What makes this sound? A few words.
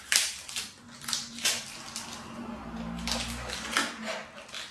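plastic wrap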